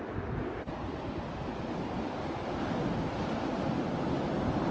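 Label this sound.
ocean waves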